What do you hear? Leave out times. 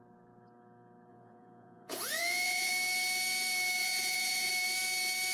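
Slot car pancake-armature motor on a balancing rig, with a clip-on balancer weight on the armature.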